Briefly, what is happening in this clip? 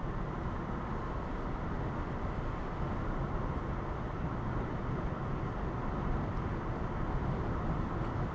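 Steady road noise inside a car cruising at about 65 mph on the highway: tyre and engine noise at an even level throughout.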